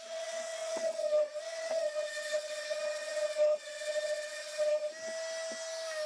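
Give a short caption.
Handheld electric orbital sander running with a steady high whine as it sands the edge of a wooden heart-shaped piece; the pitch wavers and dips briefly now and then as the pad is pressed into the wood, with a few light knocks.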